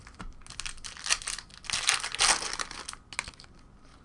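A foil trading-card pack crinkling and tearing open, loudest about halfway through, among light clicks and rustles as the cards are slid out and handled.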